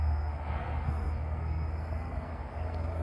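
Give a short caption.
Steady low rumble of a vehicle, with an even wash of noise over it.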